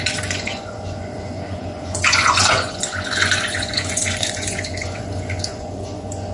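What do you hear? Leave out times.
Poppy-seed milk poured from a steel pan into two glass cups: a faint pouring and dripping of liquid.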